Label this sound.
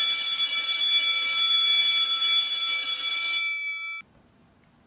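bell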